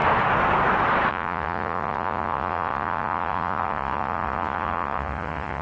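Steady rushing noise of a wildfire burning close by in wind. It drops abruptly about five seconds in to a quieter steady hiss.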